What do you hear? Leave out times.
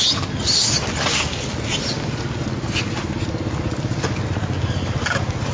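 Macaques scuffling over an infant.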